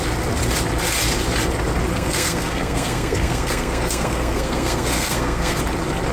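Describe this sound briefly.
Soft, brief rustles of fresh spinach leaves being handled and dropped into a pan, several times, over a steady low hum.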